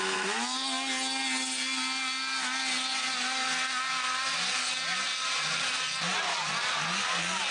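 Snowmobile engine revving up hard about half a second in as the sled launches on dirt, then running at high revs while climbing; from about halfway its pitch repeatedly rises and drops, roughly twice a second.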